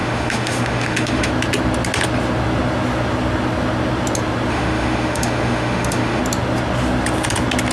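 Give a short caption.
Irregular clicking of a computer keyboard and mouse, in three flurries.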